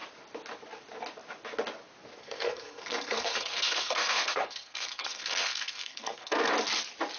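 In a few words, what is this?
packaging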